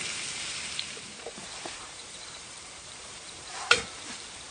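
Diced potatoes frying in oil in a frying pan, a soft steady sizzle with a few small ticks and one sharper click about four seconds in.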